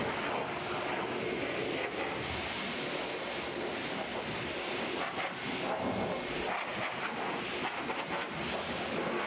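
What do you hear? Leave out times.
Two-motor MetroVac car dryer running with both motors on: a loud, steady rush of air from its hose as it blows water off a car's paint.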